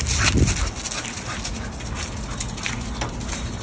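A liver bull terrier making small sounds close by, mostly in the first second, over a steady low rumble.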